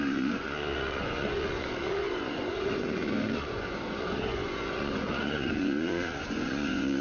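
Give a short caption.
Two-stroke Yamaha YZ dirt bike engine under race throttle, heard up close. It revs up and down repeatedly through the trail.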